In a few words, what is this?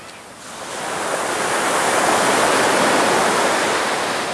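ocean waves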